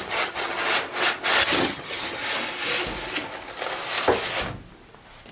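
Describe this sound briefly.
Cardboard packaging handled and slid: a box lid lifted off and an inner cardboard sleeve pushed open, giving irregular bursts of scraping and rubbing with a few sharp knocks.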